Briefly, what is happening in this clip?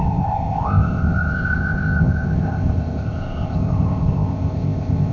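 Heavy piling-site machinery running with a steady low rumble and hum, from the crane lifting and lowering a steel pile casing.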